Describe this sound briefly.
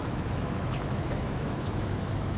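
Steady city road traffic noise.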